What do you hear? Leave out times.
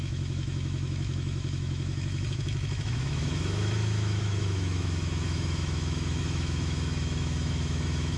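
Honda CB750 Four's air-cooled inline-four running through its exhaust, idling with throttle blips.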